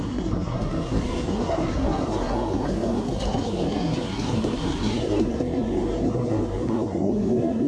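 Yamaha YZ250 two-stroke dirt bike engine running hard while the bike is ridden on a trail, the revs rising and falling, climbing again near the end.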